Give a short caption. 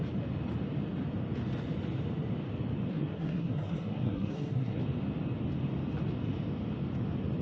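Steady rushing rumble of a Nozomi Shinkansen bullet train at high speed, heard from inside the passenger cabin.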